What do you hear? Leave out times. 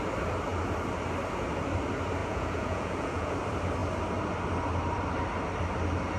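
MTR Island Line M-Train running through a tunnel, heard from inside the train.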